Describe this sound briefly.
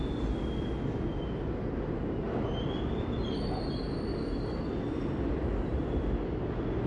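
R46 subway train rolling into an underground station, its wheels rumbling steadily on the rails as it slows.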